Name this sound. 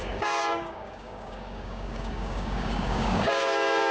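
train horn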